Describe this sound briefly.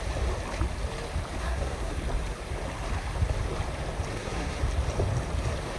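Wind buffeting the microphone: a gusty low rumble that rises and falls.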